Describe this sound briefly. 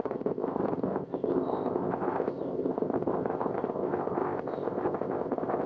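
Wind buffeting the microphone, loud and continuous, with faint, high, short bird notes repeating through it.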